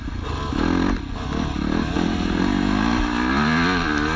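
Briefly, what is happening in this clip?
Dirt bike engine heard onboard, close up, revving up through the gears and dropping off again and again as the throttle is opened and closed around a motocross track.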